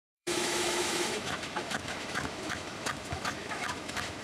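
Chef's knife slicing a ripe nendran banana into rounds on a wooden cutting board: a steady run of sharp knife taps on the board, about three a second, starting about a second in.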